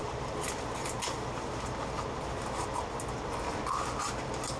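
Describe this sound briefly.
Sandpaper rubbed by hand over an aluminium sleeve, roughing its surface so CA glue will grip. A few separate scratches come first.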